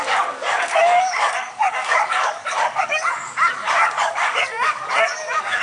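A pack of leashed boar-hunting dogs barking and yelping all at once, a dense chorus of short, high, overlapping calls that never lets up.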